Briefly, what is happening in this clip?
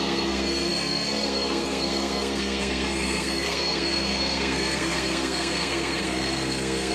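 Sanitaire SC679 upright vacuum cleaner running continuously while it is pushed over carpet: a steady rushing motor noise with a low hum and a thin, high-pitched whine.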